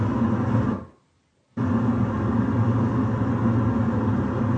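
In-car storm footage played through a hall's speakers: a steady loud rush of rain and wind on the car with a low hum under it. It drops out for under a second about a second in, then carries on.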